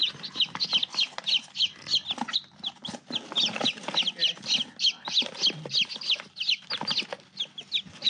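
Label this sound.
chick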